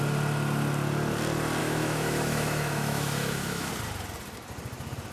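Adiva 200 scooter engine pulling away under throttle: a strong, steady engine note held for about four seconds, then dropping back to a lower running level.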